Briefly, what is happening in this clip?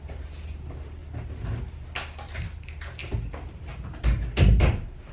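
Interior door with a knob being opened.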